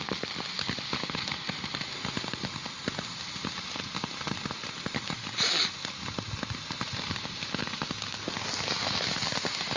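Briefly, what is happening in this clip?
Ground fountain firework spraying sparks.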